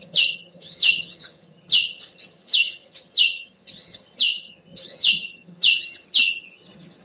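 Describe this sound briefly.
Bird-lure recording of a prinia (ciblek) and a sunbird (kolibri) calling.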